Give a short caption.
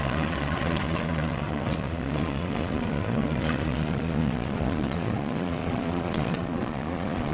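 KAI diesel-electric locomotive running loud and steady as it approaches and passes, hauling a train of hopper wagons.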